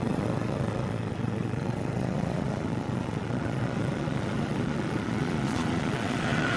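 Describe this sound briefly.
A motor vehicle passing.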